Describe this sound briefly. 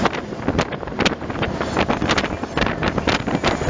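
A moving diesel-hauled train heard from on board, with wind buffeting the microphone over the locomotive's steady low drone. Frequent, irregular clicks and knocks come from the wheels on the rails.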